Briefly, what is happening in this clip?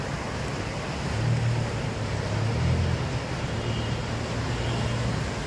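Floodwater rushing across a road surface, with cars driving through it and throwing up spray: a steady rushing wash, broken by a few louder low rumbles.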